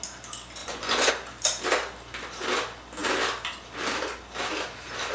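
Satsuma-imo (sweet potato) and renkon (lotus root) chips being crunched in the mouth, a run of irregular crisp crunches about every half second.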